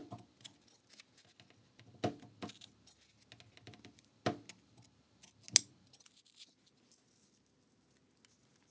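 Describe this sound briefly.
Small clicks, taps and light paper rustling from hand work at a bookbinding bench during paper repair of book pages.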